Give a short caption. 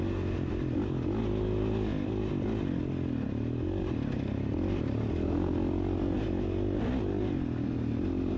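GasGas dirt bike engine heard up close while being ridden, running continuously with its pitch wavering up and down as the throttle is worked.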